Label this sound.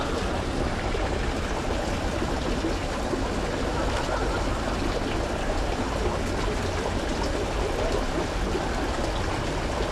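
running water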